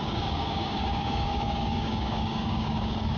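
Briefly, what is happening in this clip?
John Deere six-cylinder diesel tractor running steadily under load while pulling a reversible plough through the soil.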